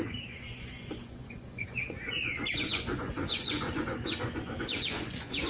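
Chicken chick peeping faintly: short, falling peeps, sparse at first and then coming in a quick run from about one and a half seconds in.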